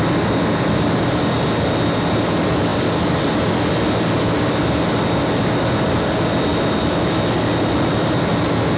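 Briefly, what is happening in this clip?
Kitfox 4 light aircraft's Rotax 912 four-cylinder engine and propeller droning steadily in flight, heard from inside the cockpit.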